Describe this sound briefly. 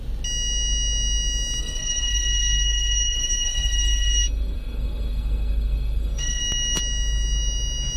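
Automatic car wash heard from inside the car: a steady low rumble.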